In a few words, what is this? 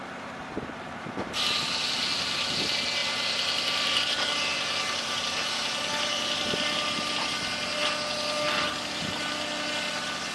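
sawmill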